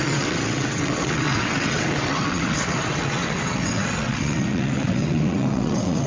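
Street traffic noise, a steady rumble of passing motor vehicles with motorbike engines going by.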